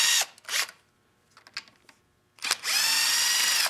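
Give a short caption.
Cordless drill with a socket bit backing out the bolts of a small engine's recoil starter cover: about five short bursts, each spinning up to a steady whine. Small clicks of bolts and parts being handled come between the bursts.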